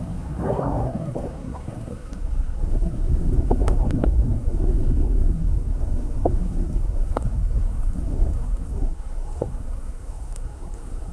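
Underwater noise picked up by a GoPro camera in its housing while snorkeling over a coral reef: a low, muffled rumble of moving water that grows louder about two and a half seconds in, with scattered sharp clicks and a short hissing rush near the start.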